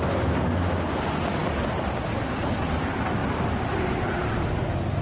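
Steady city street background ambience: an even rushing noise with a low hum of traffic underneath.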